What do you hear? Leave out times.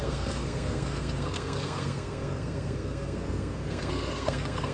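An engine running steadily: a low, even droning hum with faint irregular noise over it.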